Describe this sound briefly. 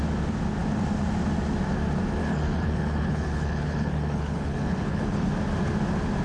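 Can-Am Outlander ATV engine running steadily under way.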